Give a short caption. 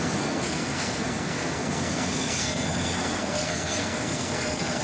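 Metropolitan line S8 Stock Underground train running along the platform: a steady rumble of wheels and traction motors.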